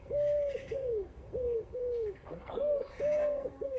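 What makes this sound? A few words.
pigeon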